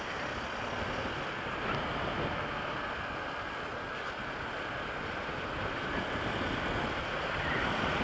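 Steady rush of wind and road noise from a motorcycle riding along a paved highway, with no engine note standing out; it grows slightly louder in the second half.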